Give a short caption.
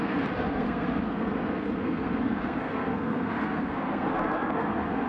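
Lockheed Martin F-22 Raptor's twin Pratt & Whitney F119 turbofans in a loud, steady jet roar with a ragged crackle as the fighter flies its display.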